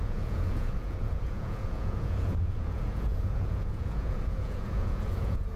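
Siemens-Duwag U2 light rail car heard from inside the passenger cabin while under way: a steady low rumble of the running car.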